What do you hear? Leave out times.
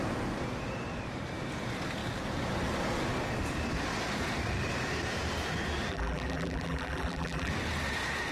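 Cyclone storm wind blowing in a steady heavy rush.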